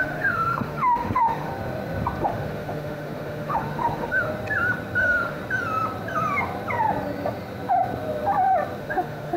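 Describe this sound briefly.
A litter of 25-day-old miniature schnauzer puppies whimpering and squeaking: many short high cries, each falling in pitch, in quick irregular succession.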